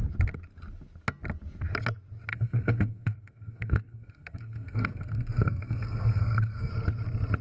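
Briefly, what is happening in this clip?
Mountain bike descending a loose gravel track.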